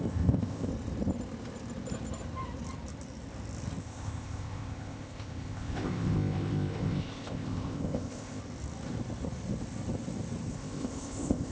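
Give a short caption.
Motorcycle engine running as the bike rides along in traffic, heard from the rider's seat.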